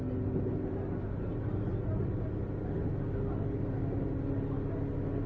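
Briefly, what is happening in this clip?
Running sound of a 455 series express-type electric train: a steady rumble of the train under way.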